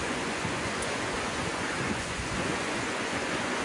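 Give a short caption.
Water rushing over a reservoir dam's stepped spillway and along its overflow channel.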